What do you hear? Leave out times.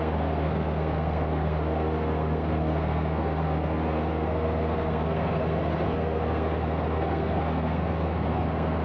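Cessna 172's engine and propeller droning steadily in cruise flight, heard from inside the cockpit.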